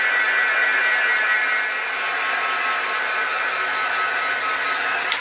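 Craft heat gun running steadily, rushing air with a faint motor whine, as it heat-sets wet rust effects paste; it is switched off just before the end.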